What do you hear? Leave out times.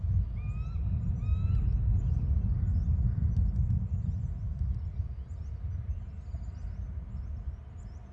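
Wind buffeting an outdoor microphone, a gusting low rumble that rises and falls.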